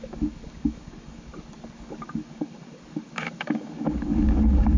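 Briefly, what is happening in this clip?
Muffled rumbling and sloshing of water moving around a GoPro in its underwater housing.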